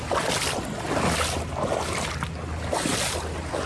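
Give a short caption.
Footsteps wading through a shallow creek.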